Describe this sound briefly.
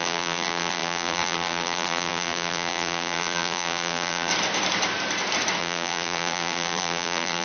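Steady rain falling, a dense patter of drops on wet surfaces, with a steady low hum underneath.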